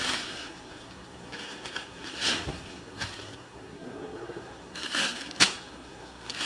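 Plastic sheeting rustling and crinkling in short, irregular bursts as it is handled, with one sharper knock about five seconds in.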